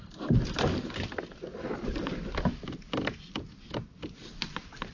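Irregular knocks, bumps and rustling of someone moving about and handling gear in a plastic sit-on-top kayak, with one loud low thump about half a second in.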